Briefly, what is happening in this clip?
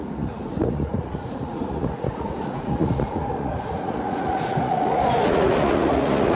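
London Underground tube train arriving at a station platform out of the tunnel.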